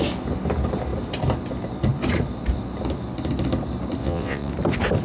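Computer keyboard keys pressed in an irregular run of separate keystrokes, with a louder cluster of clicks near the end.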